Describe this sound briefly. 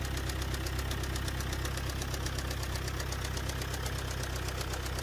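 Four-cylinder common-rail diesel engine idling steadily with a fast, regular knocking from inside the engine, which the mechanic puts down to a problem with the crankshaft, a piston or a connecting-rod bearing.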